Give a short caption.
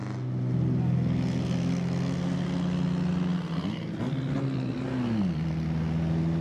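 Engines of several 4x4 off-road vehicles running as they drive across a lot.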